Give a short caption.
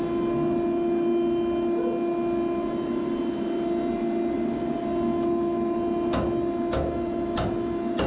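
A steady electrical-sounding hum.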